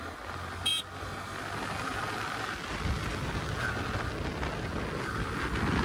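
Yamaha R15 V3's single-cylinder engine running steadily under way in fourth gear, heard from the rider's seat, with wind rushing over the microphone that grows louder from about two and a half seconds in. A brief, sharp high-pitched blip about half a second in.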